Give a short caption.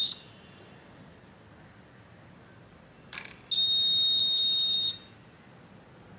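Piezo buzzer driven by a small DC motor used as a generator.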